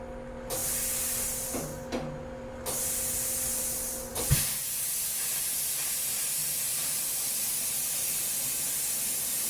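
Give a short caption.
Plasma cutter cutting aluminum sheet. Two short blasts of air hiss come first.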